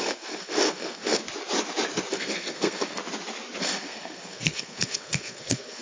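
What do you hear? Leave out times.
Soft scratching and rustling of a puppy playing at a canvas bag on carpet.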